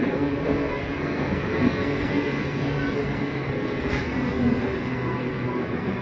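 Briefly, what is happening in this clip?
Eastern Railway EMU electric local train running past close by.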